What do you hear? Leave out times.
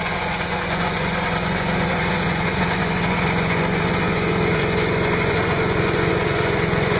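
5 HP Briggs & Stratton horizontal-shaft engine on an MTD chipper/shredder, running at a steady speed. It runs smoothly after basic maintenance: new spark plug, new air filter, fresh oil and clean gas.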